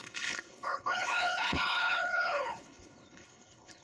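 A couple of brisk strokes of a plastic grooming brush through a horse's mane, then about a second in a rooster crows once, a single call of under two seconds that rises at the start, holds and falls away at the end.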